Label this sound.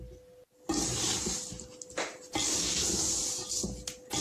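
stirring spatula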